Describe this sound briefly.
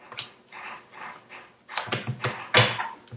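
A deck of tarot cards being shuffled by hand.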